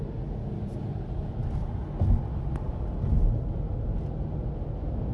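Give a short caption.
Steady low rumble of engine and road noise inside a Kia car's cabin while it drives at motorway speed.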